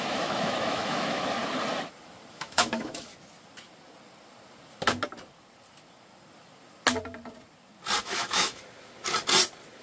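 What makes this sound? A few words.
wood knocking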